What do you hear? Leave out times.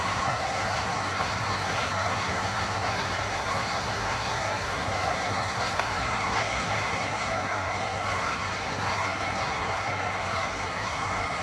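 Diesel engines of Caterpillar 583 sideboom tractors running steadily.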